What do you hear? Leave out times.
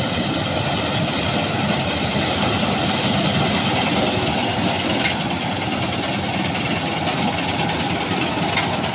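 Kartar 4000 combine harvester running steadily under load while cutting wheat, a dense mix of engine and machinery noise.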